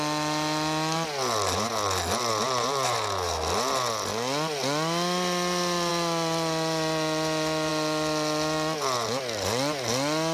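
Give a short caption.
Two-stroke gas chainsaw cutting through logs, heard close up from a camera mounted on the saw.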